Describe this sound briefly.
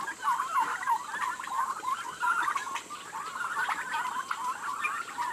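A flock of young turkey poults calling continuously, with many short, overlapping calls.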